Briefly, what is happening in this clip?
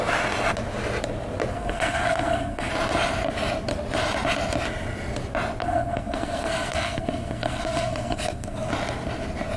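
Long fingernails scratching slowly over a printed cardboard mug box: a continuous dry scratching texture dotted with small clicks from the nail tips.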